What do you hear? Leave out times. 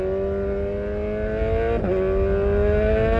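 BMW S1000R's inline-four engine through an Akrapovic full exhaust, heard on board while riding.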